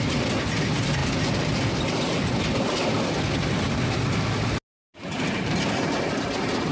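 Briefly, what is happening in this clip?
Open-top safari jeep driving along a rough dirt track: a steady, loud rumble of engine, tyres and wind buffeting the open vehicle.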